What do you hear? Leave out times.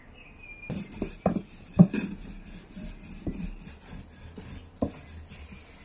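Lahmacun frying in a hot pan.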